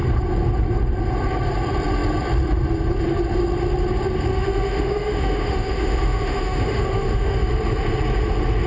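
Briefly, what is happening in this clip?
Race car at speed on a track: loud engine running with heavy wind rumble on the exposed camera microphone.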